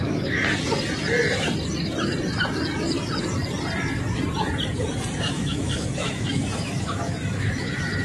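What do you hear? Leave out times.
Grey francolin's short call notes, repeated in small groups of two or three.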